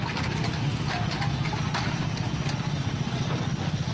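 A vehicle engine running with a steady low rumble, heard close by amid traffic, with scattered short clicks in the first couple of seconds.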